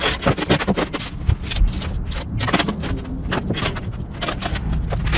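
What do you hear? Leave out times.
Irregular light knocks, taps and scrapes of sheet boards and a metal saw guide rail being handled and laid onto sawhorses.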